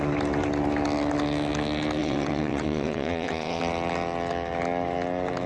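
Several Moto3 race bikes' 250cc single-cylinder four-stroke engines screaming at high revs as they pass through a corner, the pitch climbing about halfway through as they accelerate.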